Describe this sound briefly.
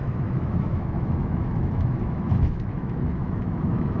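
A car driving at road speed, heard from inside the cabin: a steady low rumble of tyre and wind noise.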